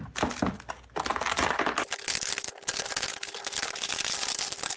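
Hardened peanut brittle being snapped and broken into pieces by hand on a metal baking sheet: a dense run of sharp cracks and crackling, thickest from about two seconds in.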